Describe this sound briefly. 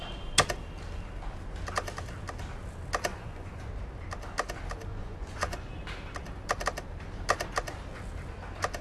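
Keys of a Catiga desktop calculator being tapped in irregular runs of sharp clicks, over a low steady hum.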